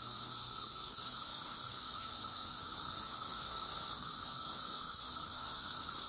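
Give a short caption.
Chorus of Brood X 17-year periodical cicadas singing in the trees.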